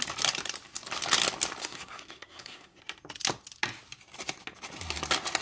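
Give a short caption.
Plastic spice bag of turmeric powder crinkling and rustling as a measuring spoon is dug into it to scoop out a spoonful, a dense, irregular crackle.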